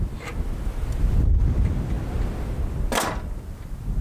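A nail gun firing once about three seconds in, a single sharp crack, as a siding board is fastened at the barn's gable, over a steady low rumble of wind on the microphone.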